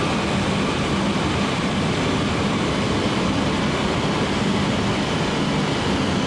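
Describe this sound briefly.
A Shinkansen bullet train (E5-type set) pulling into the station.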